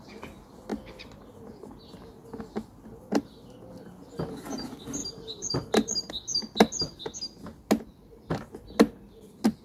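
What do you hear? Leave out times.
Sharp, irregular clicks and taps of a hand screwdriver working screws into the plastic motor housing of a Flymo hover mower.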